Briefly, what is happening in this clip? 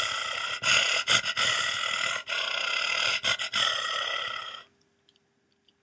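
A woman imitating a lion's roar with her voice.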